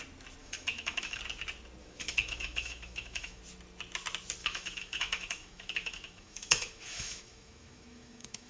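Typing on a computer keyboard: a fast run of key clicks for about seven seconds, then one louder single keystroke, followed by a few scattered key presses.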